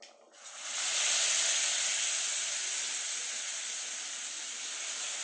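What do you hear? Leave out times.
Hot tempering oil with mustard seeds and curry leaves sizzling as wet beetroot masala is poured into the kadai.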